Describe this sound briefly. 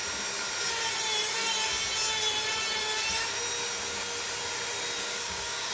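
Small hand-held rotary grinder with a cut-off disc cutting through a motorcycle engine's steel cam chain.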